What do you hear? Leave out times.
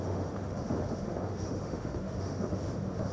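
Fat-tire bike rolling on wet pavement: steady tyre noise with a constant low hum.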